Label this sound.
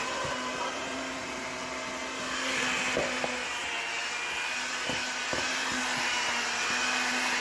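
hand mixer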